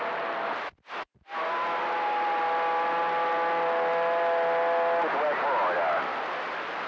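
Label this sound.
CB radio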